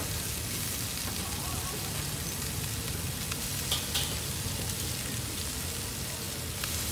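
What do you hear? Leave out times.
Food sizzling as it is stir-fried in a hot pan.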